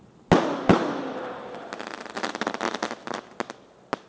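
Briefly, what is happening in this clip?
Homemade two-inch aerial firework shells bursting. A few sharp pops come first.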